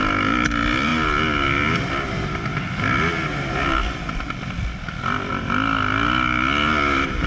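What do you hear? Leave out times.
Motocross bike engine heard close from a camera on the bike, revving up and down with the throttle as it is ridden around a dirt track.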